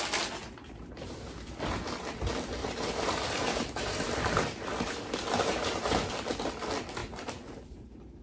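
Crinkling snack bags and small irregular knocks as packaged snacks are handled and moved on a closet shelf, dying away near the end.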